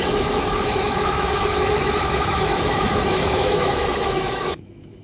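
Siemens Desiro electric multiple unit running past the platform at speed: a loud rush of wheel and rolling noise with a steady whine of several tones. It cuts off suddenly near the end.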